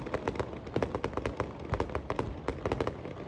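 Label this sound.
fireworks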